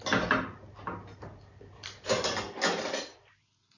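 Eating and spoon noises at a dinner table: two short scraping, rustling sounds, the second longer, before the sound drops away almost entirely near the end.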